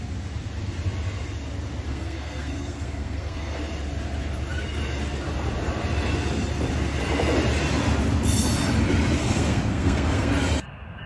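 Double-stack intermodal freight cars rolling past, a steady rumble of wheels on rail that grows louder, with a brief high-pitched wheel squeal about eight and a half seconds in. Near the end it cuts abruptly to a quieter, more distant train rumble.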